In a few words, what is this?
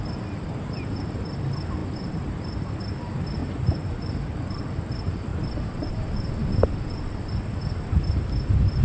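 cricket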